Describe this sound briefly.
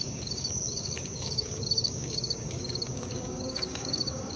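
Night insects chirping.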